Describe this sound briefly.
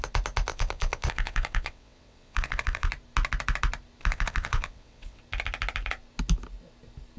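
Typing on a GAS67 mechanical keyboard in several builds, one after another. First Akko CS White switches under ABS doubleshot Cherry-profile keycaps, in short bursts of keystrokes with pauses.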